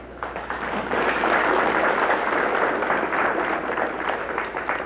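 Audience applauding: dense clapping that swells within the first second and dies away near the end.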